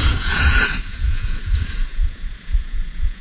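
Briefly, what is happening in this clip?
Wind buffeting an action camera's microphone on a descent over snow.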